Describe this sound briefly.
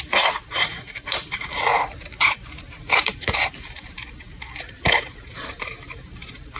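Scissors snipping paper in faint, short cuts at uneven intervals, fussy-cutting around a printed image.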